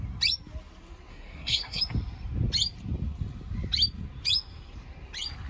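Plum-headed parakeet calling in flight: a series of about seven short, shrill calls, each falling in pitch, spaced roughly half a second to a second apart.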